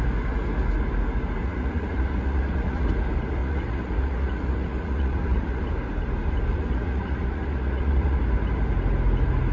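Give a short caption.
Steady low rumble of a vehicle driving along a highway, with engine and tyre noise rising and falling gently.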